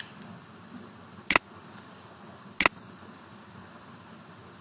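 Two sharp computer mouse clicks, one about one and a half seconds in and one near three seconds in, each a quick press-and-release double tick. A faint low hum sits between them.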